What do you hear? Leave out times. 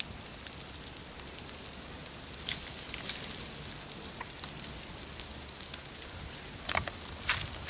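A small open fire of dry twigs crackling as whole fish grill directly on it, with irregular sharp pops and crackles over a steady faint hiss.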